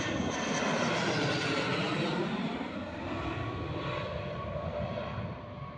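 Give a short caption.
Military jet coming in to land with its gear down, passing low overhead.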